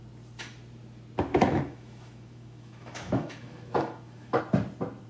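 Chalk paste jars being handled and stirred: about five short knocks and scrapes spread over several seconds.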